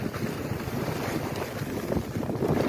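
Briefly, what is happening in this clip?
Skis hissing and scraping over packed snow on a downhill run, with wind rushing over the microphone; the noise rises and falls with the turns.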